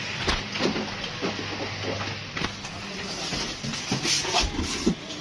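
Scattered knocks and clatters from a steel tray of batasha sugar drops being handled, then near the end a loud rushing, rustling pour as the sugar drops are tipped off the tray into a cardboard box.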